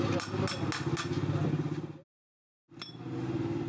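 Steel tools knocking and scraping on a freshly sand-cast aluminium motorcycle wheel hub: about five sharp metallic clinks in the first second or so, over a steady low drone. The sound cuts out for about half a second just after two seconds in.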